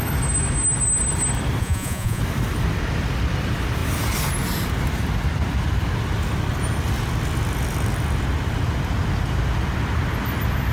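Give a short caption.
Steady rush-hour city street traffic: a constant low rumble of passing cars and buses.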